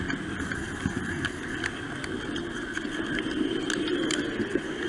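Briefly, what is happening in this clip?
Model train running along its track, heard from on board: a steady motor hum and wheel rumble with a few sharp clicks, as over rail joints and points.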